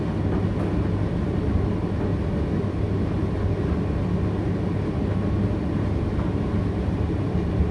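Indesit IDC8T3 condenser tumble dryer running a drying cycle: a steady rumble from the turning drum and fan motor, with a few faint clicks.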